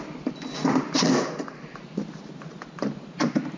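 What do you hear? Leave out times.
DeWalt cordless drill-driver snugging up Torx screws into the door frame: a few short runs with sharp clicks and knocks.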